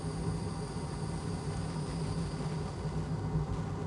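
Steady low hum of running workbench equipment. A faint high whine fades out about three and a half seconds in.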